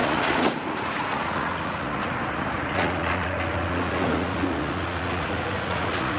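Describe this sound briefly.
Diesel engine of a high-reach demolition excavator running steadily, mixed with passing road traffic, with a few short knocks from the demolition of brickwork.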